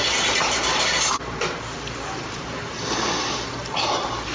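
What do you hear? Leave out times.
A man eating a spicy chicken wing close to the microphone.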